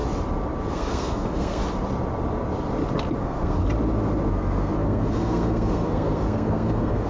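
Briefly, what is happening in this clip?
Car driving slowly down a residential street: a steady rumble of engine and tyre noise on the road.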